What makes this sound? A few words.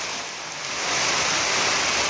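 rain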